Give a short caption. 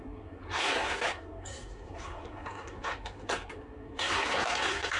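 Whole coffee beans poured from a bag into a small ceramic bowl.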